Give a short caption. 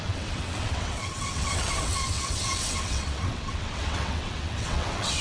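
Freight train of enclosed autorack cars rolling past with a steady rumble of wheels on rail.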